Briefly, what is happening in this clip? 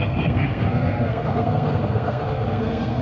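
Street ambience at a busy city intersection.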